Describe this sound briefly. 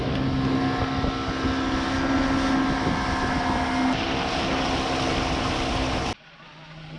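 Small outboard motor pushing an inflatable dinghy at speed, running steadily with a constant drone over rushing water and wind.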